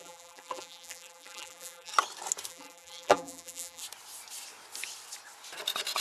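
Light clicks and scrapes of a small plastic tub of putty and its lid being handled, with one sharp click a little over three seconds in.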